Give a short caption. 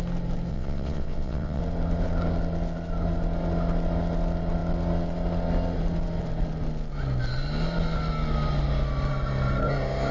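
Mk2 Ford Escort RS2000 race car's four-cylinder engine at racing revs, heard from inside the cabin.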